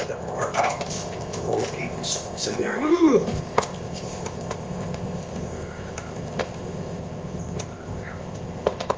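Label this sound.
tap water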